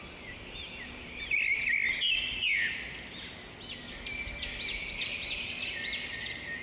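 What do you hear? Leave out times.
Small birds singing.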